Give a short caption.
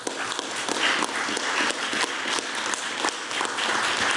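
Audience applause: many hands clapping together in a steady round that starts abruptly at the close of a poem reading.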